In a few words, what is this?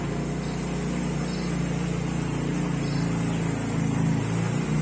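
motor scooter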